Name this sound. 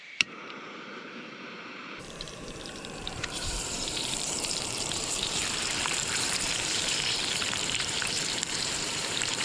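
frying pan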